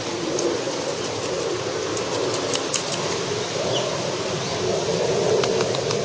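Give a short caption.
Outdoor ambience: a steady low hum with a few short, faint bird chirps now and then, and scattered light ticks.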